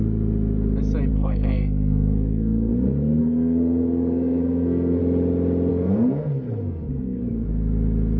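Mitsubishi Lancer Evolution's turbocharged four-cylinder engine idling, then revved once about three seconds in: the pitch rises, holds for about three seconds, and falls back to idle.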